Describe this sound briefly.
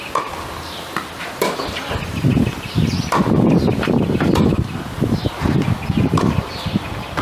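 Tennis rally on an outdoor hard court.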